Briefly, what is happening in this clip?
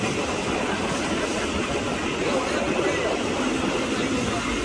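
Steady rumble of a fishing boat's inboard engine running, mixed with wind and the wash of the sea.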